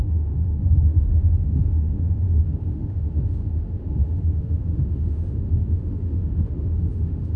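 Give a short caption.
Steady low road rumble heard inside a moving car's cabin on a wet road.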